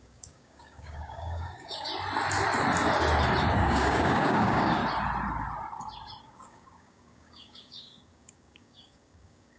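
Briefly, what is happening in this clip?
A vehicle passing on the street.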